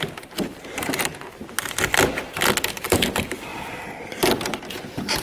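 Gorilla tape being peeled off a cracked plastic snowmobile hood: irregular crackles and sharp clicks as the strongly stuck tape pulls away from the plastic.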